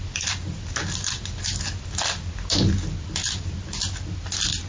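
Cornflakes coated in melted chocolate and honey crackling and scraping as a wooden spoon scoops them from a pan into a glass bowl. The sound is faint, a string of short, irregular crunchy scrapes.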